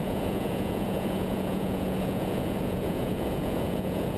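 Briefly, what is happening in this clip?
Ducati Hypermotard 796's air-cooled L-twin engine running at steady cruising speed under a constant rush of wind and road noise. The engine note shifts slightly up and down a few times with the throttle.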